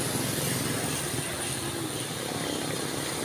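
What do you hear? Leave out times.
Roadside traffic: a steady low engine hum, with motorcycles and a motorcycle tricycle passing close by.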